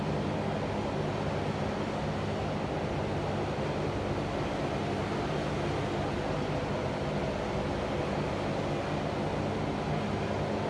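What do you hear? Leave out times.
Steady, loud drone of a running calcium carbonate ball mill plant: the electric motors and grinding and classifying machinery hum with several steady low tones over a broad noise.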